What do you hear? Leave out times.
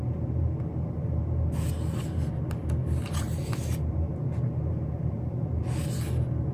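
Paper and packaging from an album being handled.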